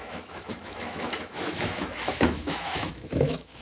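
Cardboard carton being slid up and off a boxed PC case: cardboard scraping and rustling against foam and plastic, with a couple of dull thumps about two and a half and three and a half seconds in.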